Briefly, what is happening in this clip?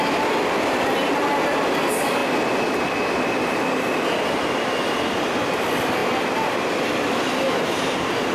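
Inside an R160 subway car running between stations in a tunnel: the steady loud rumble and rush of the wheels on the rails.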